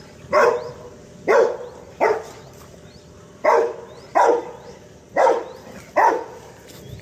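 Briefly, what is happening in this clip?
Young Rottweiler barking at a snake.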